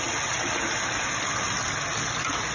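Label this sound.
frying chicken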